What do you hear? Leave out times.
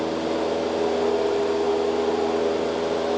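Light aircraft's engine and propeller heard from inside the cabin in steady level flight: an even, unchanging drone with several steady tones layered over it.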